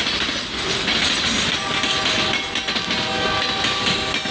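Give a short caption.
Freight cars of a long train rolling past at speed, a steady rumble with the wheels clacking rapidly over the rail joints.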